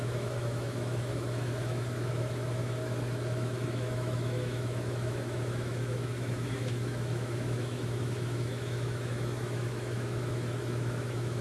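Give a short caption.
Steady low hum with an even background hiss and no distinct event.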